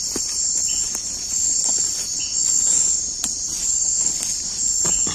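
Steady high-pitched trilling chorus of night insects, with short separate chirps now and then and scattered clicks.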